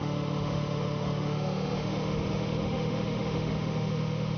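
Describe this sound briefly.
Kawasaki Ninja 650R parallel-twin engine idling with an even pulsing beat.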